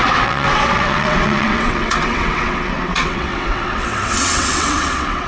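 Engine noise from a race car passing on the circuit fades away, heard from inside the pit garage. Two sharp metallic clicks come about one and a half and two and a half seconds in, and about a second of hissing follows near the end.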